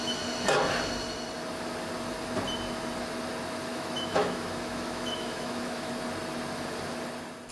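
Haas Super Mini Mill 2 CNC milling machine cutting aluminium, a steady spindle and cutting noise with several constant whining tones. Two short sharp clatters come about a second in and again about four and a half seconds in. The sound drops off sharply just before the end.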